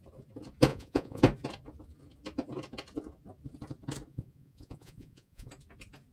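Plastic and metal parts of a Parkside hot glue gun being handled and fitted into its plastic housing: irregular light clicks and taps, the loudest two about half a second in and half a second later.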